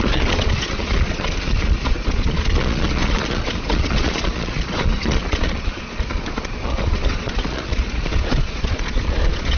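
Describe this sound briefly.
Mountain bike descending a rough trail of rocks under wet leaves: tyres crunching through the leaf litter and the bike rattling, with many sharp clicks and knocks over the rocks. A steady low rumble of wind on the microphone lies under it.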